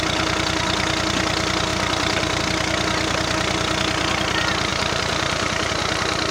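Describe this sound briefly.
Massey Ferguson tractor's three-cylinder diesel engine running at a steady speed under load, driving a PTO shaft and belt pulley that turn a well pump.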